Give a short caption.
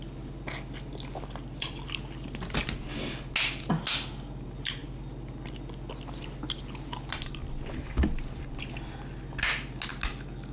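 Close-miked eating of boiled shellfish: crab-leg and shell pieces cracking and snapping as they are pulled apart by hand, with chewing and sucking of the meat. The sharp cracks come at irregular intervals.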